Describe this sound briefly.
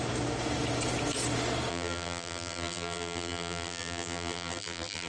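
A steady low machine hum, with a few light clicks and knocks.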